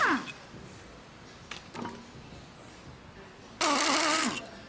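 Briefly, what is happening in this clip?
Cordless impact wrench running in three short bursts.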